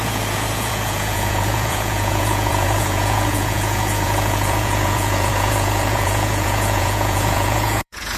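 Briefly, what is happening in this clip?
Diesel engines of a JCB backhoe loader and a tractor running steadily with a deep, even hum.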